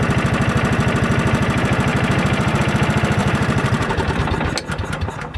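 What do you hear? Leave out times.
The small gasoline engine of a riding-mower-style buggy is started.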